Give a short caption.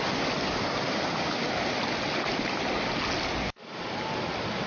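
Sea surf on a sandy beach.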